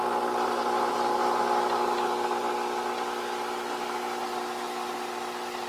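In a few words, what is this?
motor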